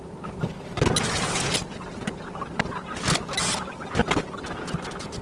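Kitchen handling sounds: plastic or paper packaging rustling and crinkling in two short stretches, among scattered clicks and knocks of items and dishes being picked up and set down.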